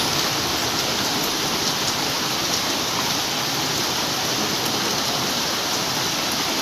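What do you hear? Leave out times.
Heavy rain falling steadily onto a flooded street, an unbroken hiss of downpour.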